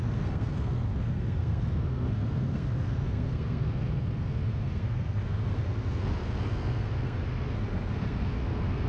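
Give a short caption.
Wind buffeting a helmet-mounted camera's microphone while riding a small scooter: a loud, steady low rumble, with the scooter's engine hum faint underneath.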